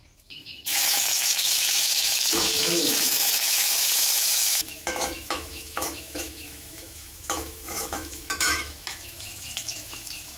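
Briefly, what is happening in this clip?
Hot oil sizzling in an aluminium wok.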